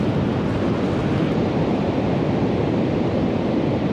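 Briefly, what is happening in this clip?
Heavy ocean surf breaking on a sandy beach, with wind blowing across the microphone: a steady low wash of noise that does not let up.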